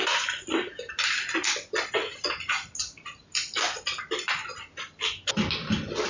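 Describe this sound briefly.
Close-up eating sounds of people biting and chewing singaras (deep-fried Bengali samosas): irregular crunches and crackles of the fried pastry crust between chewing noises.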